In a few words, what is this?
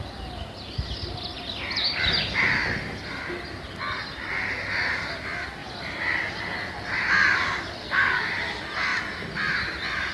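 crow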